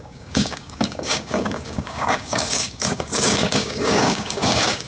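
A box's packaging being torn and crinkled open by hand: a run of irregular crackling rips that starts about half a second in.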